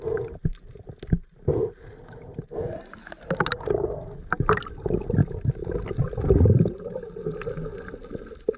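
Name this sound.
water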